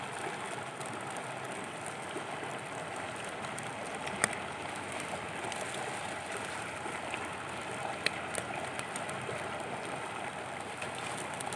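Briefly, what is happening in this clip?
Eggs, tomatoes and chillies sizzling on a flat stone heated over a small wood fire, a steady hiss, with the fire crackling and giving a few sharp pops.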